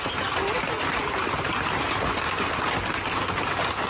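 Steady rain pattering: an even hiss dense with small drop ticks.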